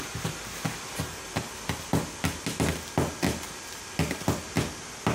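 A cat's claws plucking at carpet: a quick, irregular string of sharp snaps as the claws catch in the fibres and pull free, crowding together in the middle.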